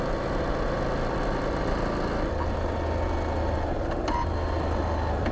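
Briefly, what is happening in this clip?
Moto Guzzi V85 TT's 853 cc air-cooled transverse V-twin running under way, heard from the rider's seat.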